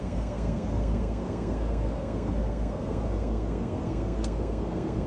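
Airliner cockpit noise during the landing roll: a steady, loud rumble with the aircraft rolling on the runway just after touchdown. A single short click about four seconds in.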